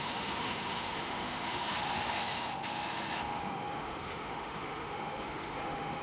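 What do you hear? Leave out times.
CNC wood lathe turning a wooden blank: the cutter hisses against the spinning wood over a steady high whine, the cutting noise growing louder and easing off in stretches as the tool moves along the work.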